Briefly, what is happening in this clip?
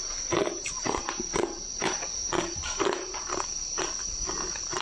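Crunching of hard frozen ice chunks being bitten and chewed, close to the microphone.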